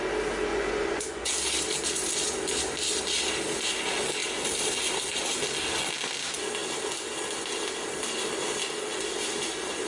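Handheld fibre laser cleaner ablating rust off a metal part, a dense crackling hiss that starts about one and a half seconds in, over a steady machine hum.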